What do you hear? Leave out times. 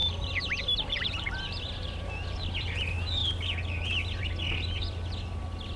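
Many birds chirping and trilling over a low steady hum.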